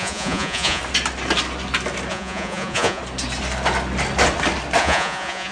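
Mini excavator's bucket smashing into a glass shop entrance: repeated crashes, cracking and crunching of breaking glass and door frame, loudest about two and a half and four seconds in, over the steady running of the excavator's engine.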